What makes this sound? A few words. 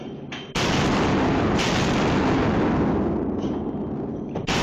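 pistol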